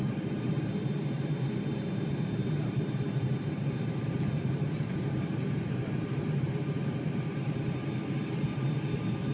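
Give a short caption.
Airliner cabin noise in flight: the steady low drone of the engines and airflow.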